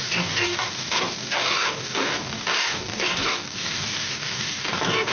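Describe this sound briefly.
Fried rice sizzling on a wide, shallow black metal pan, with a metal spatula scraping and clattering against the pan in runs of quick strokes as the rice is stirred and scooped up.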